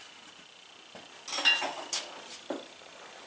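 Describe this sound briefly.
Scattered knocks and metallic clinks as boards and tools are handled and set down on a wooden workbench, about ten in all. Several clinks leave a short ringing tone.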